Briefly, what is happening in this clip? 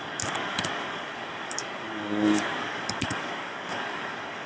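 Scattered keystrokes and clicks on a computer keyboard, a few sharper clicks standing out, over a steady hiss of background noise.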